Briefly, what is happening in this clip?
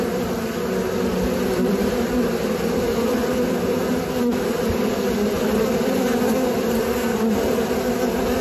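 Honeybees buzzing at a hive entrance: the steady hum of many wings, with brief louder swells now and then.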